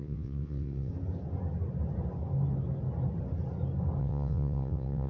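Steady low rumble inside a moving aerial cable-car cabin as it travels along its cable.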